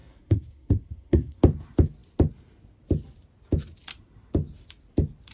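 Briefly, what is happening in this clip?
Paper being folded and pressed flat.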